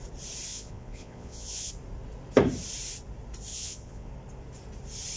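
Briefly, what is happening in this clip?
A broom sweeping over paving.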